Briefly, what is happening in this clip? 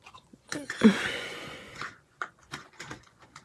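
Small plastic clicks and taps from a clear plastic doll stand being pushed together and a doll being fitted onto it.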